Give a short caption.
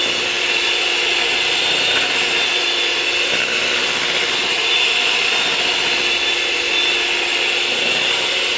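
Electric hand mixer running continuously, its twin beaters whipping a liquid ice-cream base of cream and condensed milk in a plastic bowl: a steady motor whine that holds one pitch throughout.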